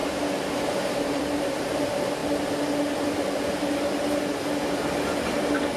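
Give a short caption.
Passenger train coaches rolling slowly along the platform.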